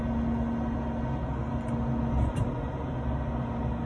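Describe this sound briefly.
Steady low hum of a car heard inside the cabin.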